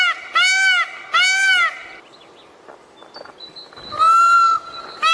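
Indian peacock calling a rapid series of loud, short calls, about one every two-thirds of a second. After a pause of about two seconds comes one longer, flatter call, and the series starts again near the end.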